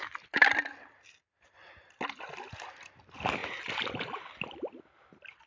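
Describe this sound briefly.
Pond water splashing and sloshing as a hollow bamboo tube is dipped in and filled by hand.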